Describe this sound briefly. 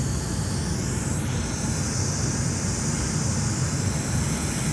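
Hot air rework station blowing a steady hiss over the board. It is melting the pre-applied solder to reflow the HDMI connector pins onto their pads.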